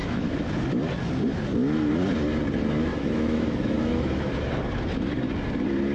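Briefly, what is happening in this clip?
Off-road motorcycle engine heard close up from onboard the bike, running hard with the pitch rising and falling constantly as the throttle is worked over a rocky trail.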